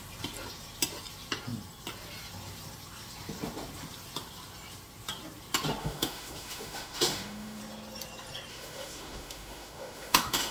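Eating sounds: a spoon and fork clicking and scraping on a plate, with scattered small taps, over a faint steady hiss.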